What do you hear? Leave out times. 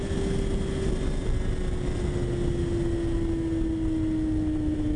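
Sport bike engine heard from the rider's seat under heavy wind noise.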